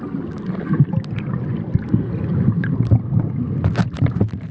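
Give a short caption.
Muffled underwater sound picked up by a camera filming below the surface: a steady low rumble of moving water with scattered clicks and crackles.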